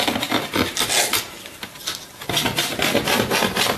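Knife sawing back and forth through a sheet of sponge cake along a metal guide edge: quick repeated strokes, several a second, with a pause of about a second in the middle.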